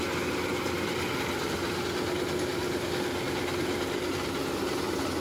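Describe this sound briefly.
Kubota DC-105 crawler combine harvester running close by, its diesel engine and machinery making a loud, steady drone.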